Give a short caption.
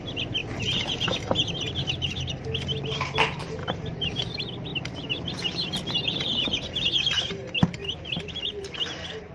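A flock of day-old white broiler chicks peeping continuously, with many short, high cheeps overlapping.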